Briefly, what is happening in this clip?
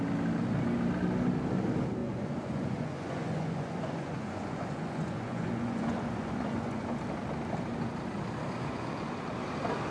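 City street traffic: cars and vans driving past close by.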